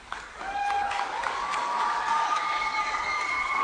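Arena audience clapping and cheering, with a few long held cheers over the clapping.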